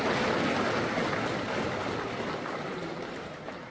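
Audience applauding, loud at first and gradually dying down.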